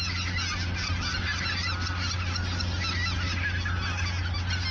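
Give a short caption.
A large flock of greater white-fronted geese calling continuously, many overlapping honks with no pause, over a steady low hum.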